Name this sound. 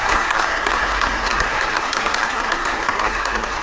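applause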